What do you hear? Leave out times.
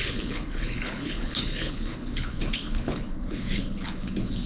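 Dishes and cutlery clinking and scraping as people eat, with many small scattered clicks and knocks throughout.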